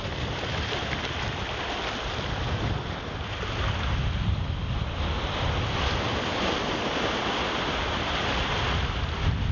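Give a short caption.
Waves breaking and washing over a flat, rocky shore, surging and easing, with wind rumbling on the microphone.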